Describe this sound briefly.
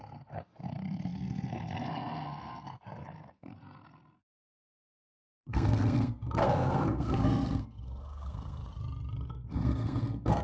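Tiger roaring in long, loud calls.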